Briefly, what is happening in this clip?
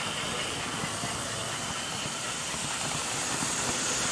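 Several Gilbert HO-scale model locomotives running at once, their small electric motors and gearing whirring as the wheels roll along the track.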